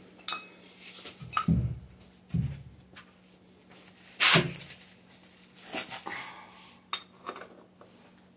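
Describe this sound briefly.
Hand tools and metal parts being handled: scattered knocks, clinks and a few dull thuds.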